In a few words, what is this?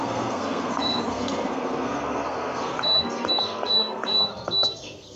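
induction cooktop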